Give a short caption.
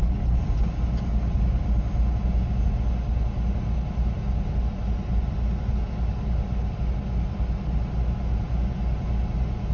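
Semi-truck running down the road.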